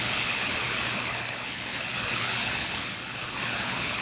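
Aerosol can of temporary basting spray adhesive hissing steadily as it is sprayed over the centre of a quilt layer, dipping briefly about three seconds in.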